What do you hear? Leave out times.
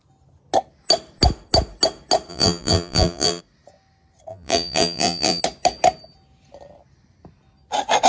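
A hand hammer strikes a copper pot's bottom on a metal stake to level it.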